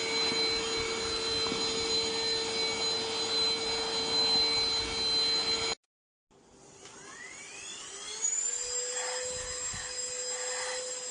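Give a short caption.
Enolux LPMY-017 handheld dust mite vacuum cleaner running with a steady high motor whine.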